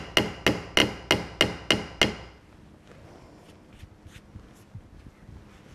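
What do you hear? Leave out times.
Small hammer tapping a locating dowel pin into a machine gearbox housing.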